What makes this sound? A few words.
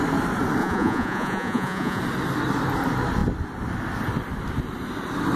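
traffic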